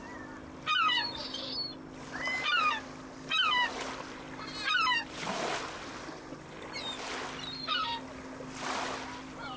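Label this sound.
bird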